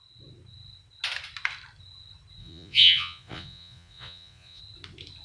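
Budgerigars giving short scratchy chirps, with one louder squawk about halfway and a sharp click just after it. A faint steady high whine runs beneath.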